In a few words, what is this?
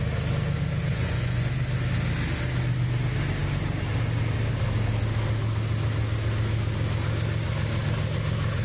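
locomotive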